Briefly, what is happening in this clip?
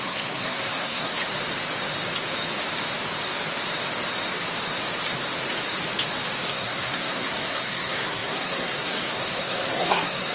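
Steady outdoor night ambience: an even hiss with a continuous high-pitched insect drone, broken now and then by light clicks of spoons on plates.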